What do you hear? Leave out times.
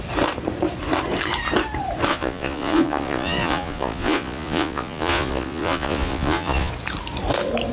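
Close-up chewing of fruit coated in black sesame seeds.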